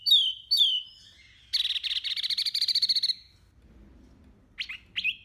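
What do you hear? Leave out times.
Wambi mini songbird singing in rapid bursts ('tembakan').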